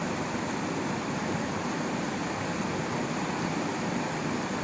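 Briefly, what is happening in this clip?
Whitewater rapids of a rocky river rushing over and between boulders, a steady, unbroken rush of water.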